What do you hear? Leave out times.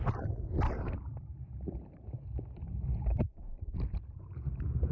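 Whitewater rushing and splashing around a kayak, with wind buffeting the microphone.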